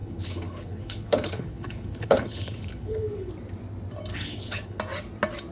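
Spoon scraping and knocking against a nonstick pan as thick chicken masala is scooped out onto rice in a steel pot, with sharp clinks about one and two seconds in and a run of lighter knocks near the end, over a low steady hum.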